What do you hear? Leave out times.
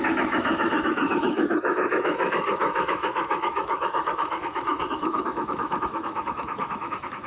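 Garden-scale model train rolling past close by.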